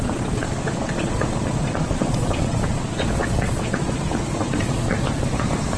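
Doughnut dough deep-frying in hot oil in a stainless steel pot: a steady sizzle and bubbling, full of small rapid crackles.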